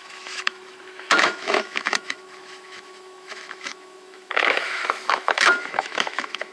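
Knocks and clatter of kitchen things being handled at a sink. They come in two bursts, a short one about a second in and a longer one from about halfway, over a steady low hum.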